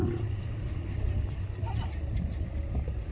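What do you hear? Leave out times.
Low, steady rumble of an idling safari vehicle engine.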